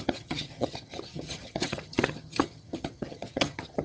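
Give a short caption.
A utensil stirring a foamy slime mixture of PVA glue and shaving foam in a plastic tub, with quick irregular clicks and scrapes against the tub's sides.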